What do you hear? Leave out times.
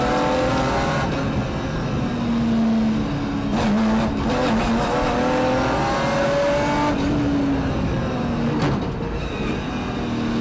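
BMW rally car's engine heard from inside the cabin at stage pace, revving up through the gears with quick upshifts that each drop the pitch sharply.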